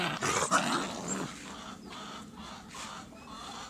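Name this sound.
dog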